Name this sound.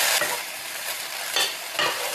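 frying food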